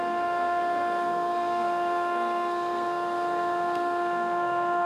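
Belt grinder running: a steady hum with a clear pitch and overtones that holds constant throughout.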